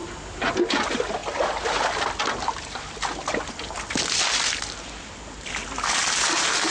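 Water splashing and sloshing in short, irregular bursts, then a steady pour of water for about a second and a half near the end.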